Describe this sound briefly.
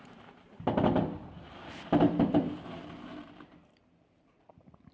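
Aerial fireworks bursting in quick succession: a dozen or more sharp bangs, some in close pairs, each trailing off in a rumbling, crackling echo.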